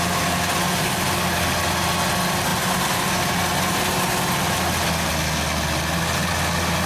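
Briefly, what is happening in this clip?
Kubota DC93 rice combine harvester's diesel engine and machinery running steadily under load as it cuts and threshes rice.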